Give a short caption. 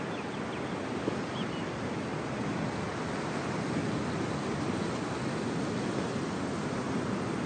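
Ocean surf breaking on a sandy beach: a steady rushing wash of waves that slowly swells and eases, with some wind on the microphone.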